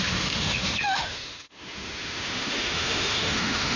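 Domestic turkeys giving short, rising yelping calls for about the first second and a half. The sound then drops away briefly and a steady high-pitched hiss follows.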